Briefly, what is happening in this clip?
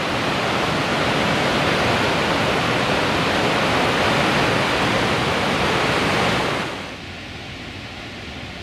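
Lehner Waterfall, a large alpine waterfall, rushing with a heavy, steady noise.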